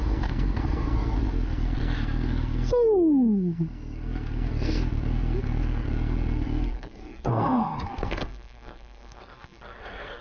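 2004 Suzuki GSX-R 600's inline-four engine running with a steady low rumble. About three seconds in the revs drop in one sharp falling sweep. The engine sound stops about seven seconds in, followed by a few short clatters and scrapes.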